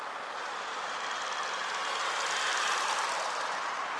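Tyres rolling on asphalt: a steady hiss of road noise that swells to a peak about three seconds in and eases off near the end.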